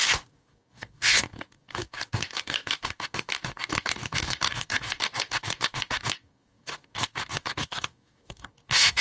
Metal Tool Clamp Sliding
Operating a sliding metal clamp.
slide, clamp, tools, industrial, mechanical, metal, tool, clamps, slides